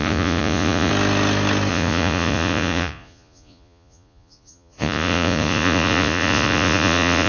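Rohnson R-989 espresso machine's pump humming steadily while brewing espresso into two cups. It stops about three seconds in, falls silent for about two seconds, then starts again and runs on.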